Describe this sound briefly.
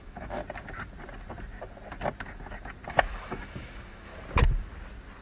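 Hands and tools working at car dashboard trim and fasteners while the old climate-control unit is removed: scattered clicks and knocks.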